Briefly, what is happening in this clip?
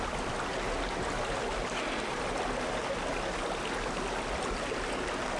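Steady rush of a stream flowing over rocks.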